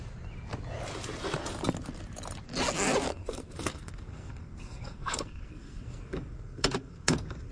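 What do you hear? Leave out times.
Hand tools and meter leads being handled at an open air-conditioner condensing unit: a string of sharp clicks and taps with bursts of rustling.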